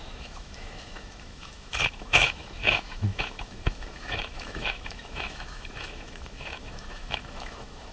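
Crunching of crispy fried, breaded brook trout as it is pulled apart and eaten: a run of irregular crisp crunches and crackles, loudest about one and a half to two and a half seconds in, then lighter and sparser.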